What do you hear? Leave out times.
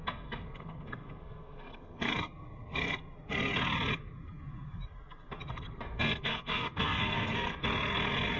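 Workshop tool noise on a Jeep's suspension bolts. It starts with a run of regular sharp clicks.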